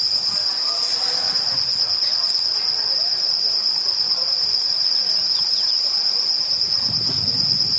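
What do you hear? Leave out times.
Steady, high-pitched insect trilling, one unbroken tone.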